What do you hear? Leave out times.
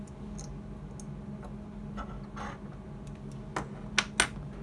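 Small clicks and a short scrape as electrolytic capacitors are handled and their leads are pulled from the input terminals of a handheld LCR meter.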